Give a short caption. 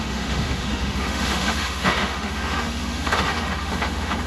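Diesel engine of heavy earthmoving machinery running steadily, with a number of separate clanks and knocks scattered through it.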